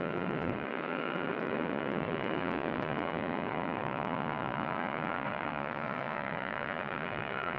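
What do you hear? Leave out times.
F-35B's F135 jet engine and lift fan running in a hover during a vertical landing: a loud, steady jet roar with a thin whine above it.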